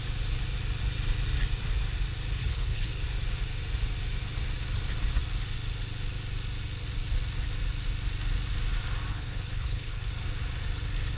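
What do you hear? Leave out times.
Suzuki GS500E's parallel-twin engine running steadily at road speed, mixed with constant wind and road noise.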